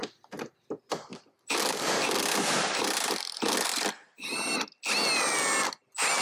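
Cordless impact driver with a T50 Torx bit working a seat-belt anchor bolt. After a few light clicks it hammers for about two seconds, then runs three shorter times with a whining motor; in the middle run the whine falls in pitch as it stops.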